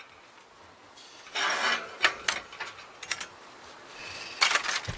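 A wire smoker cooking rack being handled: metal scraping and clinking on a tile tabletop in a couple of rasping spells with scattered clicks, and a dull thump near the end.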